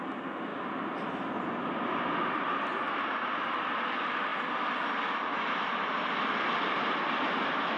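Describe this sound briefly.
Formation of Aermacchi MB-339 PAN jet trainers flying past, their Rolls-Royce Viper turbojets giving steady jet noise.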